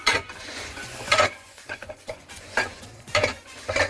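Dishes and utensils clattering as they are handled: a handful of separate sharp knocks of crockery and metal.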